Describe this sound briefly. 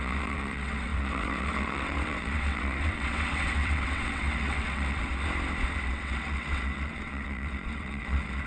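Dirt bike engine running under way on a rough trail, with wind rumbling on the microphone.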